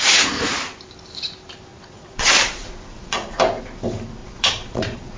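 Light handling noise of a small steel clutch plunger and its coil spring being fitted into a bore of a bronze clutch sleeve. A soft rustle about two seconds in is followed by a string of faint, short metallic clicks.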